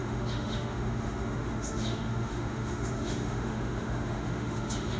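Outdoor backyard ambience: a steady low mechanical hum throughout, with birds giving short, falling chirps now and then, a little cluster about one and a half seconds in and another near the end.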